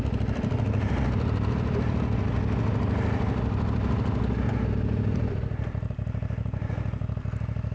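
Motorcycle engine, the CFMOTO 450MT's parallel twin, running steadily under way; about halfway through it eases back to a quieter, lower note.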